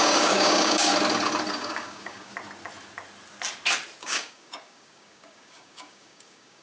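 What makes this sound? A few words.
milling machine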